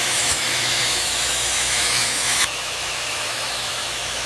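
Handheld angle grinder grinding a steel ring: a harsh, high hiss over a low motor hum. It cuts off abruptly a little past halfway, leaving a quieter, steady hiss.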